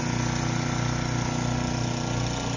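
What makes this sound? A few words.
snowblower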